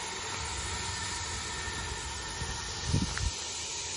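1922 Stanley Steamer's burner running, a steady hiss over a low fluttering rumble, its firing-up valve just opened a little more. A brief louder low puff comes about three seconds in.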